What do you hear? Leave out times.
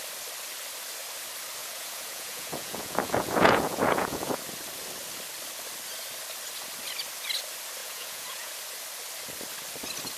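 Steady hissing outdoor background noise.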